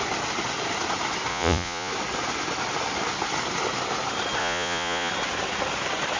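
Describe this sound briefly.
Water gushing from a solar tubewell's discharge pipe and splashing into a brick tank, a steady rushing noise.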